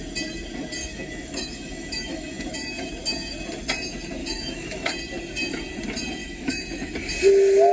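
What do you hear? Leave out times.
Inside the cab of the Billy Jones Wildcat Railroad's No. 5 steam locomotive.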